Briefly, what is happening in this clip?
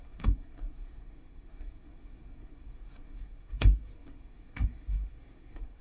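A stack of stiff chrome Panini Prizm trading cards being flipped through and squared in the hands, making irregular sharp clicks and taps, two of them louder than the rest.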